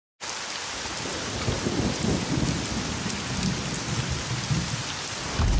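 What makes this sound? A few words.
rain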